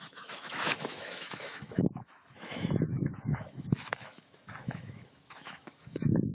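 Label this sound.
dog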